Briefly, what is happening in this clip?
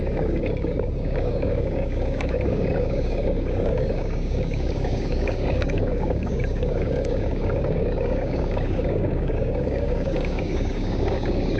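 Steady underwater rumble of a mini submarine under way.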